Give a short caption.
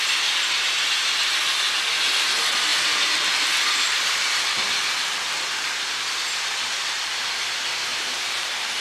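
HO scale model trains running on the layout.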